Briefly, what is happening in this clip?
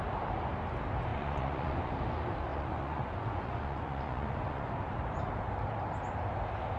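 Steady rushing noise of flowing river water, with a low rumble underneath and no break or change.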